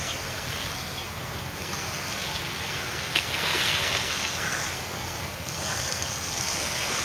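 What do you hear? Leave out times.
Steady low drone of a ferry's engines under wind and water noise.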